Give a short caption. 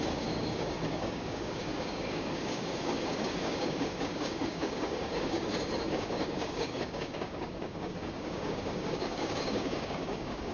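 Freight cars of a CSX train rolling past close by: steel wheels clattering over the rail joints in a steady, unbroken rumble.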